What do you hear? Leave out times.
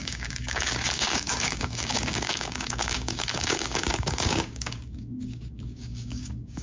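A Magic: The Gathering booster pack's foil wrapper being torn open.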